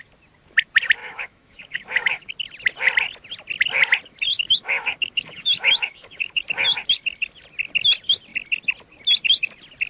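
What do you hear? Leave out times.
Quail calling: short, sharp, high notes repeated rapidly in clusters, with brief gaps between runs and calls overlapping at times.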